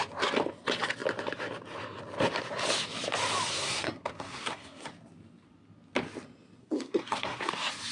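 White cardboard box trays and paper packaging being handled: light taps and knocks of the card, with a longer rustling slide about two and a half to three and a half seconds in, a short pause, then more rustling and tapping as a paper sleeve is handled.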